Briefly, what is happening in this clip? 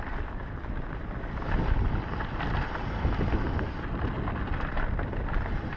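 Mountain bike riding fast down a dirt forest trail: tyres running over dirt and roots, the bike rattling and knocking over bumps, and wind buffeting the microphone.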